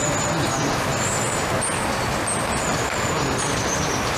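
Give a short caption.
Birds calling outdoors.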